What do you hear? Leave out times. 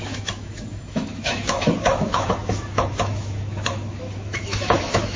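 Meat cleaver chopping roast meat on a thick round wooden chopping block.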